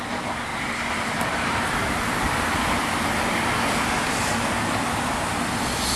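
Steady road traffic noise with a faint low hum underneath.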